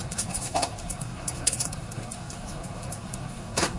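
Light clicks and taps of button mushrooms and fingers against a steel bowl as the mushrooms are tossed by hand in a spice paste, over a steady low hum. The sharpest tap comes near the end.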